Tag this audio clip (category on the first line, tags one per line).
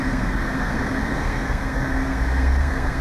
Soundscapes > Nature
phenological-recording
sound-installation
data-to-sound
modified-soundscape
raspberry-pi
nature
field-recording
Dendrophone
artistic-intervention